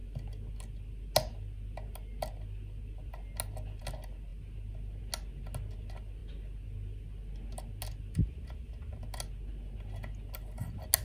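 Lockwood oval pin-tumbler cylinder being single-pin picked: irregular small, crunchy metallic clicks from the pick and pins, over a steady low hum. The picker puts the crunchiness down to threaded or rough-serrated pins.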